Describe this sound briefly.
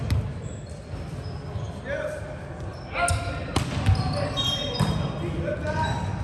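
Volleyball rally in an echoing gym: the ball is struck and hits the wooden floor in sharp smacks, several times over, while players shout calls.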